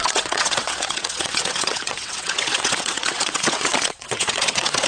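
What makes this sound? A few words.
shaken bottle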